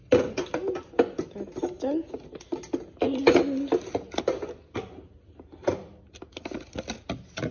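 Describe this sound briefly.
A series of clicks and knocks as the NutriBullet blender jar is handled.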